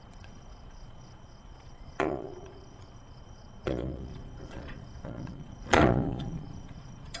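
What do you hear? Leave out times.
Crickets chirping in a steady pulsing drone.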